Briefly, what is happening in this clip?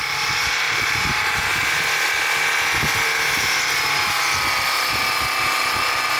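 Lada Niva's four-cylinder engine running under load as the 4x4 pushes through deep snow, growing steadily louder as it comes closer. It holds a steady note.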